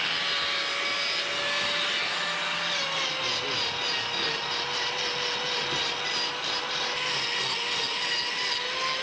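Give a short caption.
Electric angle grinder grinding down a cow's hoof during hoof trimming: a steady motor whine over a rasping hiss of the disc on hoof horn.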